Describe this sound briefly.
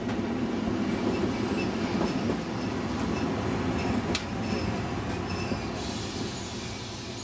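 Narrow-gauge train running, heard from the carriage window: wheels clattering over the rail joints.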